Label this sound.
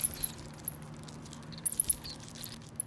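shrew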